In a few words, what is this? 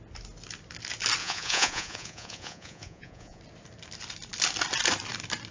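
foil wrapper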